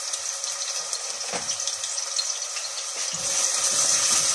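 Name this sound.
frying onion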